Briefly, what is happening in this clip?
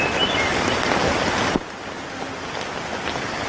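Steady rain pattering on a pond's surface.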